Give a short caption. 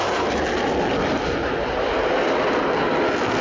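MiG-29's twin RD-33 afterburning turbofans at full afterburner during a takeoff and steep climb.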